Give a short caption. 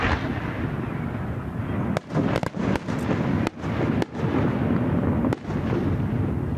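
Aerial fireworks shells bursting in quick succession: dozens of sharp reports over a continuous low rumble.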